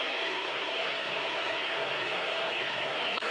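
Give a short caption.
Milling machine spindle running steadily while a twist drill bores a deep hole into a metal plate.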